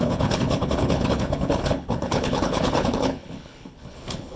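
Side of a colored pencil rubbed quickly back and forth over paper laid on a metal floor vent: a rapid, scratchy rasp that stops about three seconds in, followed by a single light tap.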